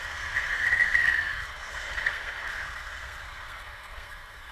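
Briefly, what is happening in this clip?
Wind on the camera's microphone in paraglider flight.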